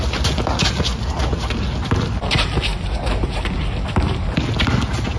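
A basketball bouncing on an outdoor hard court in irregular thuds, the louder ones in the second half, with players' footsteps running on the court.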